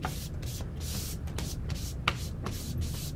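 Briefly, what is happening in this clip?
A paintbrush brushing paint onto a paper plate: faint, quick, irregular scratchy strokes that come in clusters.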